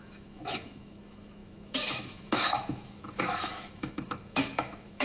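A spoon stirring cooked vegetable fried rice in an aluminium pressure cooker, scraping and clinking against the side of the pot in uneven strokes that begin about one and a half seconds in. A single knock comes right at the start.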